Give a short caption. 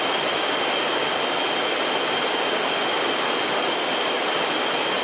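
Waterfall and river water rushing in a steady, unbroken wash of noise, with a faint steady high-pitched tone above it.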